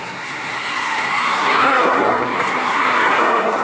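A car passing close by on a road, its noise swelling to a peak about halfway through and then fading.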